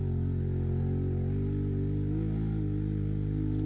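Can-Am ATV engine running steadily as the quad is ridden, its note shifting slightly a little over two seconds in.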